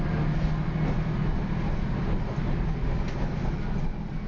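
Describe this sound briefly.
Dennis Lance bus with a ZF automatic gearbox heard from inside the saloon, its diesel engine and drivetrain growling as the bus drives along over road rumble.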